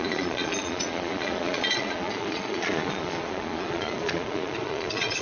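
Metal gun parts, AR-15 receivers hung on a metal rack, clinking and rattling against each other and the rack as it is carried and handled. Under them runs a steady shop rumble.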